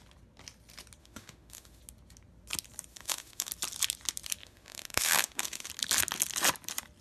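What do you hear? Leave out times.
Foil wrapper of a Panini Prizm football card pack being crinkled and torn open by hand.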